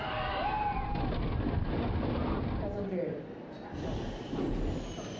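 Roller coaster ride sound: a dense rush of wind with riders' voices, including a held shout about half a second in, as the floorless dive coaster drops. The rush falls away about two and a half seconds in, leaving quieter voices.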